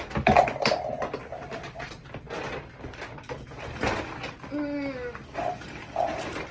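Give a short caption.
Rummaging through a pile of plastic bags, clothes and clutter.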